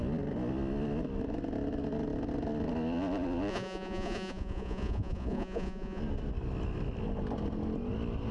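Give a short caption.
KTM SX 250 two-stroke motocross engine revving up and down again and again as the bike accelerates, shifts and rolls off along a dirt track, heard from a helmet-mounted camera. Short knocks and clatter from the bike over rough ground come through now and then.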